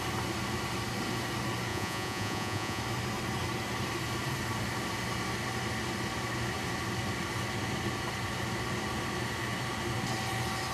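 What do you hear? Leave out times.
Beckett oil burner running with a steady hum of its motor, blower fan and fuel pump while the pump is being bled of air through a bleed tube after a new oil tank and line were fitted.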